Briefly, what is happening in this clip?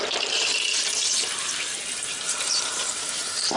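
Hands squeezing and kneading a cloth bag of fermented wheat-flour mash in a stainless steel pot: irregular wet squelching and sloshing of the wash, with short splashes and two longer rushes of liquid being pressed out of the bag.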